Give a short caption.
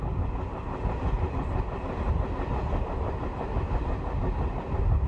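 MLW diesel locomotive CP 1557, with its Alco-design engine, working under load as it hauls a passenger train. It is heard together with wheels clicking over rail joints and the rumble of the coaches.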